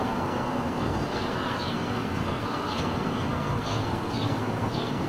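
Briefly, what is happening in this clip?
Outdoor ambience: many short, high chirps from small birds, scattered irregularly over a steady background hiss.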